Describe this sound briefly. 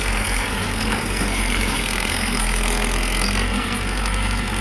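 Small crawler bulldozer's diesel engine running steadily while it pushes dirt, with a few short sharp clanks.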